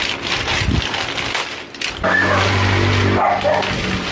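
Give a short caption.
Plastic courier mailer being handled and torn open, with crinkling and rustling of plastic and bubble wrap.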